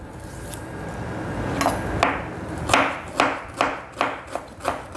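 Large kitchen knife chopping lemongrass into thin slices on a wooden cutting board: a run of sharp knocks of the blade on the wood, about two to three a second, starting a little under two seconds in.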